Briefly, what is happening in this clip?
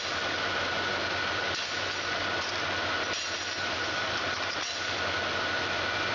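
Hinge edge polishing machine running: a steady mechanical grinding noise with a constant high whine, broken by irregular metallic clinks of steel hinges.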